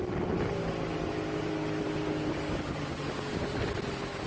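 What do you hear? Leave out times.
65 hp outboard motor pushing a 16-foot aluminum ski barge, with wind and water rushing past.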